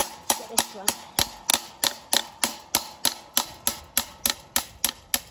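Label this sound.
hammer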